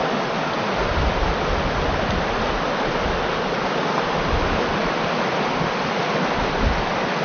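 Shallow river running over stones in a riffle: a steady rushing, with now and then a low wind rumble on the microphone. It cuts off abruptly near the end.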